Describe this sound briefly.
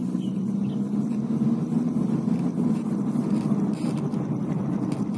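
Car engine and road noise heard from inside the cabin while driving.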